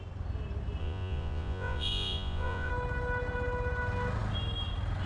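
Busy street traffic with vehicle horns honking again and again: several short toots and one long, steady horn blast of about a second and a half near the middle, over a constant rumble of engines.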